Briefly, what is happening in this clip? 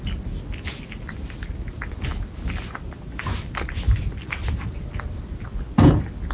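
Cat lapping and chewing soft food from a ceramic bowl: a steady run of small wet licking clicks.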